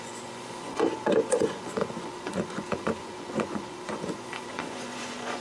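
Small clicks and taps of a glass vacuum tube, a globe-style Type 30 triode, being handled and seated in a tube tester socket, with one sharper click about half a second in and a few more soon after. Under it runs a faint steady hum.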